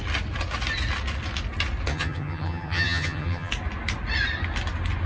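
Cats crunching dry kibble from an aluminium foil tray, a run of quick sharp clicks and crunches. A bird calls twice in the background, about three and four and a half seconds in, over a low steady rumble.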